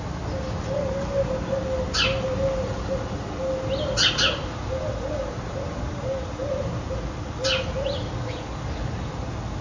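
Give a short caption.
House sparrow chirps.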